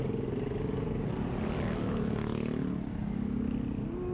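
Street traffic: vehicle engines running, one falling in pitch as it passes about two to three seconds in. A steady held tone sounds for about a second near the end.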